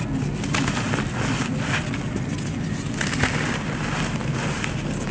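A dry, compacted clump of red dirt being crushed and crumbled by hand, with gritty crackling as it breaks apart. A little past the middle comes a grainier rush as the loose crumbs pour through the fingers onto the sand.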